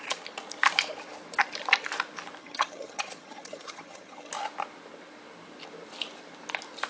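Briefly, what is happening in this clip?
Hands squeezing and stretching a goo-filled Goo Jit Zu Spider-Man stretch figure, with scattered short handling noises.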